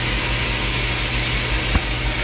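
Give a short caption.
Tsugami BO325II CNC Swiss lathe running its live tools: a steady hiss over a low electrical hum that grows louder.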